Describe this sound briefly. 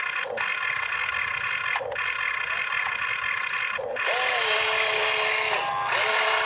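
Radio-controlled excavator working, its electric motors whining and rising and falling in pitch as the boom and bucket move, with a few short knocks.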